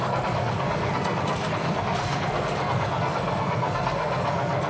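Detroit Diesel 6-71 two-stroke inline-six diesel in a 1968 GMC water truck, running steadily.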